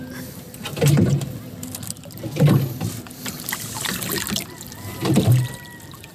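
Water lapping and slapping against the hull of a small wooden boat in a regular rhythm, about once every second and a half.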